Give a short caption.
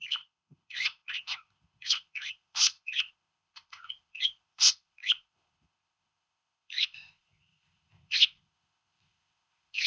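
Male budgerigar chirping.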